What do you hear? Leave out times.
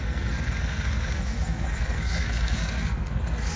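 A 1/10-scale Losi Night Crawler SE RC rock crawler running slowly as it crawls up a pile of stacked bricks, under a steady low rumble.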